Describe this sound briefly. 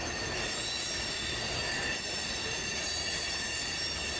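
Freight train cars rolling past on steel wheels, with several steady high-pitched tones of wheel squeal over a constant rumble.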